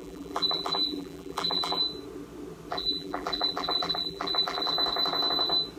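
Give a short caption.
Instant Pot control panel beeping as its buttons are pressed to set the cooking time.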